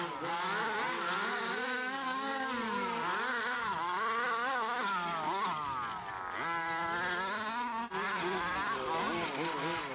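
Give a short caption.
Two-stroke petrol engine of a 1/5-scale RC off-road truck running hard, its pitch rising and falling over and over as the throttle is opened and closed around the track.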